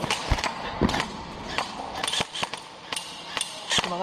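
Airsoft electric rifle firing a string of single shots at an irregular pace, each a short sharp crack.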